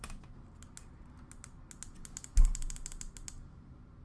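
Trading cards handled at close range: a run of light clicks and rustles of card stock and plastic. A soft thump about two and a half seconds in is the loudest sound.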